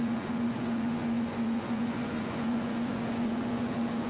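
Chairlift loading-station machinery running with a loud, steady hum, the bullwheel turning overhead.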